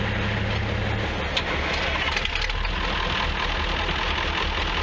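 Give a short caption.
Large diesel engine idling steadily.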